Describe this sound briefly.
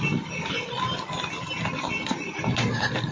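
Stiff plastic panels of a collapsible food cover clicking and knocking as they are fitted into its round frame by hand.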